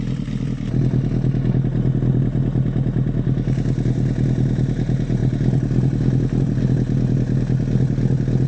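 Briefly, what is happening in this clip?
2008 Kawasaki ZX-6R's inline-four engine idling steadily through a Two Brothers aftermarket exhaust, a fast, even burble with no revving.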